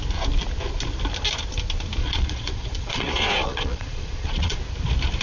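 Low steady rumble of wind and water around a small boat at rest. Scattered small clicks and knocks of gear on the fiberglass deck run through it, with one sharp knock about two and a half seconds in.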